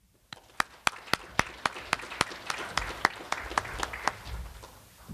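Audience applause, with one person's hand claps close to the microphone standing out as sharp, evenly spaced claps, about four a second. It starts about half a second in and fades out near the end.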